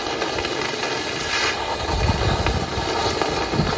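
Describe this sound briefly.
Arcair Slice thermal lance burning.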